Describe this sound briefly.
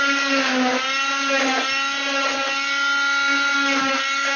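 Electric oscillating cast saw cutting through a leg cast.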